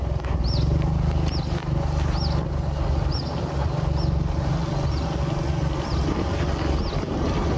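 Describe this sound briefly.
Motorcycle engine running steadily on the move.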